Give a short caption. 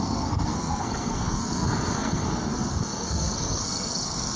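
Steady high-pitched drone of an insect chorus.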